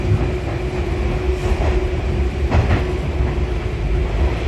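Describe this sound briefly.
An 81-725.1 "Baltiets" metro train heard from inside the car as it pulls out of a station and gathers speed.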